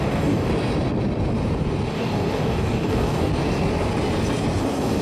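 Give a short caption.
Freight train of tank cars and autorack cars rolling past: a steady rumble and rattle of wheels on rail.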